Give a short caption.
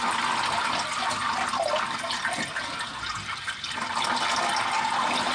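Grape must being poured through a cheesecloth strainer, a steady stream of liquid splashing into the pot below.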